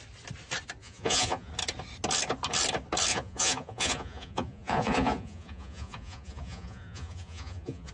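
Ratcheting box wrench worked back and forth to spin a 15 mm nut off the top stud of a rear shock, a quick run of rasping ratchet strokes, then a louder clunk about four and a half seconds in.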